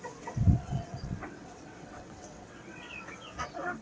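Chickens clucking softly while they peck at a tray of wheat fodder, with a dull thump about a second in and a few light clicks near the end.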